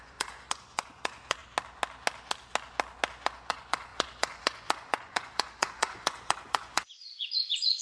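Evenly spaced sharp clicks, about three and a half a second, over a faint low hum, stopping suddenly near the end. High, quick chirps follow, like birdsong.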